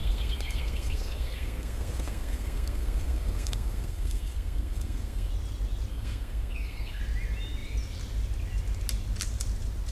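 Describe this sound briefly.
Wild songbirds singing in a spring woodland, heard through a trail camera's microphone over a steady low hum.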